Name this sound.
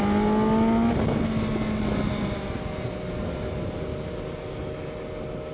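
motorcycle engine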